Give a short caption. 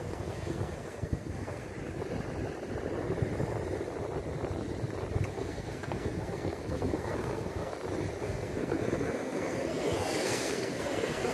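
Sea waves breaking and washing over low rocks, with wind buffeting the microphone.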